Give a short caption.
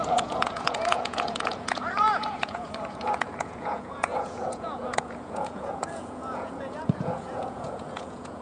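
Outdoor football match sounds.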